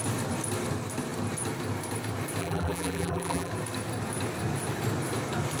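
A 1920s Racine power hacksaw running, its blade stroking back and forth through a steel bar: a steady, rhythmic mechanical clatter.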